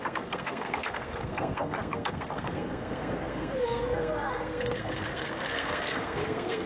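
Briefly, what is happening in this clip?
Trawler's engine running steadily under men's voices calling out as the trawl net is handled on deck.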